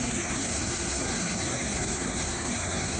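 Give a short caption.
Mountain waterfall cascading down steep rock slabs: a steady rush of falling water that holds the same level throughout.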